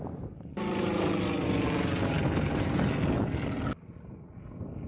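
Sukhoi Su-26 aerobatic plane's radial engine and propeller running in flight, a loud pitched drone. It cuts in suddenly about half a second in and cuts off just as suddenly about three seconds later.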